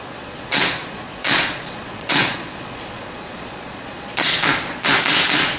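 Butcher knife chopping an onion on a cutting board: three separate knocks of the blade against the board, then a quick run of about six near the end.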